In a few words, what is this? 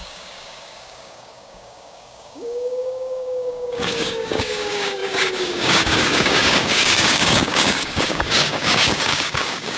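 hooting call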